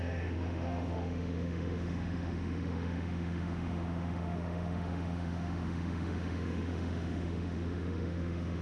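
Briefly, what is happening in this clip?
Propeller engine of a small high-wing plane droning steadily, heard inside the cabin. Faint voices can be heard now and then beneath the drone.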